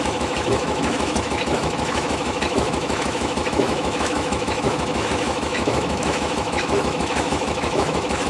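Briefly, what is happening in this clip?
Ruston Hornsby 6PB stationary engine running steadily and belt-driving a Lee Howl Compactum 3-inch reciprocating water pump: a fast, even mechanical clatter of the pump's gears and pistons, with water splashing from the outlet pipe into a tub.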